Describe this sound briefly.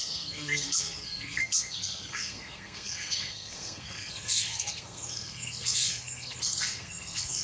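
Common starlings singing: a fast, unbroken jumble of whistles, rising and falling squeaky notes and clicks.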